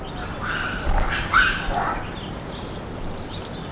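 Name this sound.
bird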